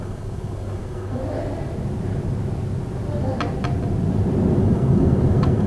stormy christmas night, metal batten of a roller blind knocking against the wall, someone moaning, rain drops and a creaky door
the city, the country & me: december 26, 2009
Berlin, Germany, 26 December 2009